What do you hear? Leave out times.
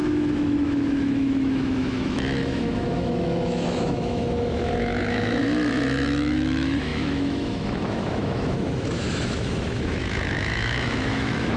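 Motorcycle engines running on the move, their pitch rising and falling as they rev, with more than one bike heard at once at times.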